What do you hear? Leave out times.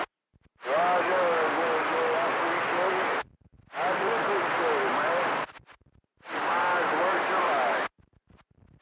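CB radio receiver on channel 28 picking up static-laden skip.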